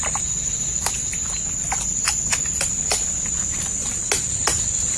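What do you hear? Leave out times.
Insects droning steadily at a high pitch.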